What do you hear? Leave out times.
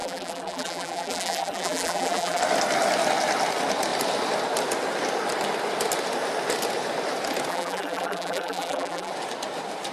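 G-gauge model train running on brass track, with a steady rolling rumble of wheels and motor and frequent clicks as the wheels cross rail joints.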